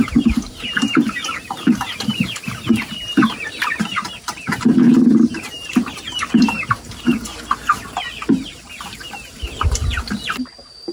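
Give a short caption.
Chickens clucking in short, repeated calls.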